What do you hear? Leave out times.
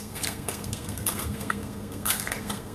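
Foil wrapper of a Carré Frais cheese square being peeled open by hand, crinkling in small, irregular crackles and clicks. A faint steady hum runs underneath.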